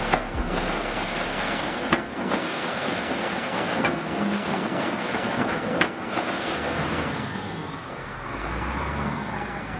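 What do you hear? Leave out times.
Tata Hitachi EX210LC excavator demolishing a masonry building: engine running under a dense crash of breaking wall and falling rubble, with several sharp cracks.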